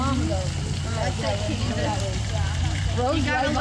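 Indistinct voices of several people, children among them, talking in the background over a steady low hum.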